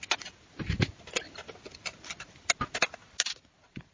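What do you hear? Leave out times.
Diagonal side cutters snipping excess component leads off a soldered circuit board: a long string of sharp, irregular clicks, some in quick clusters, with small metal parts clinking and rattling on the workbench.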